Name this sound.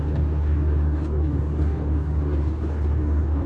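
traffic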